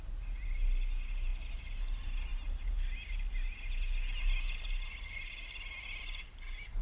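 Small 1:12-scale electric RC buggy driving over dirt, its motor giving a wavering high whine that rises about half a second in and cuts out near the end, followed by a few rough knocks as it goes over the mounds. Wind rumbles on the microphone throughout.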